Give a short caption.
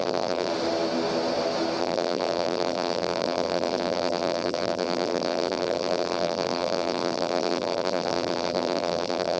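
ATR 42's twin turboprop engines and propellers heard from inside the cockpit: a steady drone made of several steady tones over a hiss, as the aircraft rolls along the runway.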